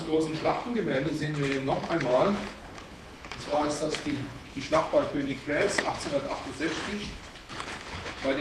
guided tour through sooneck castle (2), entrance hall & different rooms, guide continues the tour, visitors follow him with overshoes
the city, the country & me: october 17, 2010